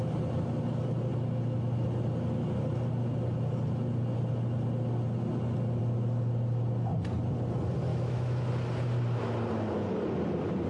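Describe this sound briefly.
Embraer Xingu's twin PT6A turboprop engines and propellers droning inside the cockpit during the landing rollout.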